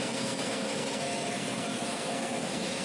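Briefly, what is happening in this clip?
Radial drilling machine's open gearbox running.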